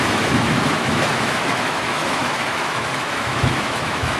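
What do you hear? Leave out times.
Steady, dense rain drumming on a roof, with water dripping from the eaves.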